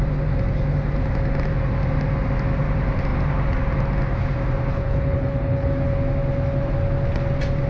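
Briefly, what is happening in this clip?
MAZ-103.486 city bus heard from inside the cabin while driving at steady speed: a constant low engine and road rumble with a thin, steady high whine running over it.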